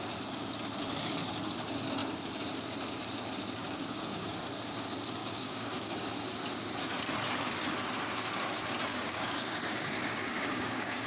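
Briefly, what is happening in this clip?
Yapel DG 140 reaper-binder, driven from the tractor's power take-off, cutting dry reeds: a steady mix of the tractor engine.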